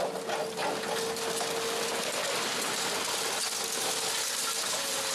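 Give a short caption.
Hydraulic demolition crusher jaws on an excavator biting through reinforced concrete: repeated cracking, crunching and clattering of broken concrete and rubble over the steady hum and whine of the machine.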